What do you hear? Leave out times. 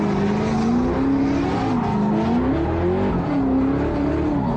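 Fox-body Ford Mustang V8 heard from inside the cabin while drifting. The engine revs rise and fall again and again as the throttle is worked, with tyres squealing under it.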